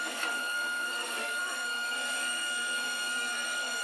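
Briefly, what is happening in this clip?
Hydraulic forging press running with a steady high whine from its pump, while its dies squeeze a red-hot bloom-steel bar, with scattered light clicks.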